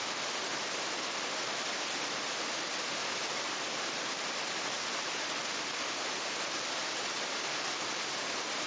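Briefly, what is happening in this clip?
Waterfall on the Chagrin River pouring steadily. Its rush of falling water is an even, unbroken hiss, mostly high with little deep rumble.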